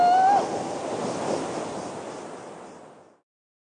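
A man's long held 'woo!' shout ends about half a second in. A rush of water and wind noise follows and fades out over about three seconds into silence.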